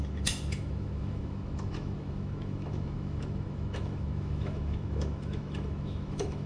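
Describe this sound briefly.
Hand wrench tightening the gear-oil filler bolt on a Honda scooter's final-drive case: scattered metallic clicks and clinks in small clusters, over a steady low hum.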